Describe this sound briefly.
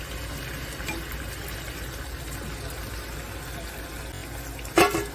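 Battered eggplant strips deep-frying in hot oil, a steady sizzle and bubble.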